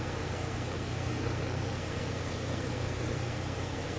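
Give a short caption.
A steady low hum under a faint even hiss, with no distinct events.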